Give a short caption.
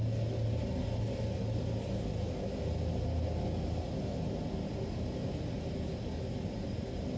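Steady low rumbling drone of an eerie film score.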